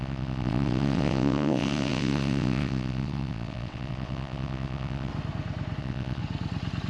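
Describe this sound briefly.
2016 Yamaha Bolt R-Spec's air-cooled V-twin running in neutral through an Akrapovic exhaust.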